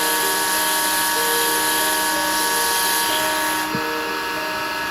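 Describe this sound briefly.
Hot air gun blowing onto a key fob circuit board to heat and desolder a chip.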